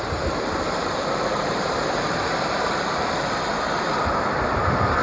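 Oil-fired South African Railways Class 25NC steam locomotive on the move, heard close to its boiler as a steady, even noise without sharp beats.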